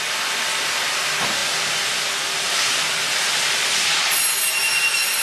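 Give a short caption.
Braher Medoc band saw running with a steady motor hum while its blade cuts through fish, a continuous rasping, hissing cut noise that swells and eases several times. The low hum drops away late on while the cutting noise carries on.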